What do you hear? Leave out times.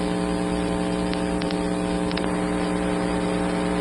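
Steady electrical hum with a few faint scattered clicks: the open background of a recorded dispatch radio channel between transmissions.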